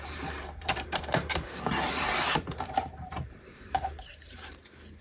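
Cricut paper trimmer cutting a strip of patterned paper: the blade carriage clicks and scrapes along its rail, loudest in a steady scrape about two seconds in, followed by a few light clicks as the paper is handled.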